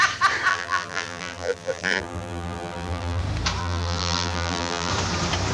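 Off-road 4x4's engine running with a steady low drone, heard from inside the cab, setting in about one and a half seconds in after a few brief voices. A single knock partway through.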